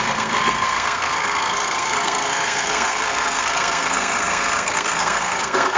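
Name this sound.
jigsaw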